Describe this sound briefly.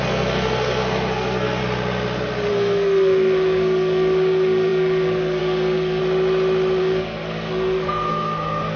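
Bobcat T320 compact track loader's diesel engine running as the machine works.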